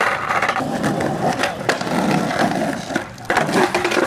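Skateboard wheels rolling on rough concrete, broken by several sharp clacks of the board hitting the ground, with a cluster of them about three and a half seconds in.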